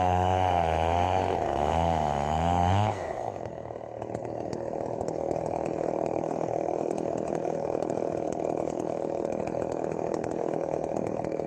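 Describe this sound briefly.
Stihl 070 two-stroke chainsaw cutting into a dead buri palm trunk, its engine pitch wavering up and down under load.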